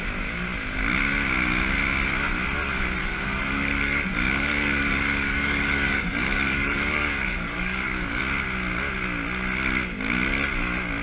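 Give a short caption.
Enduro motorcycle engine revving up and down as the bike climbs a dirt and sand track.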